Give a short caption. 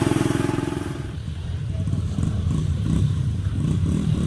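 Small garden tractor engine running steadily at an even speed while the tractor is driven across grass.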